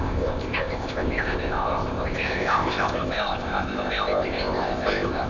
in the Square of the Park gathered a lot of people, Blind message Share, Binaural recording, Zoom H6+ Soundman OKM II
Shanghai, China